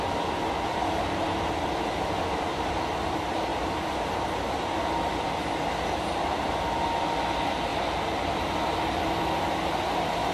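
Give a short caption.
Tobu 9000 series electric train heard from inside the car while running on the Tokyo Metro Yurakucho Line.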